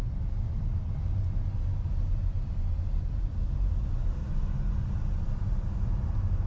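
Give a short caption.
Steady low rumble of a Hyundai Starex camper van on the move, heard from inside the cabin: engine and road noise. It starts and stops abruptly, with a short click just before it cuts off.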